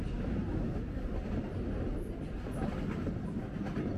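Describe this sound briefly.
Seoul Subway Line 1 electric commuter train running steadily on the track, heard from inside the passenger car as a continuous low rumble with faint scattered clicks.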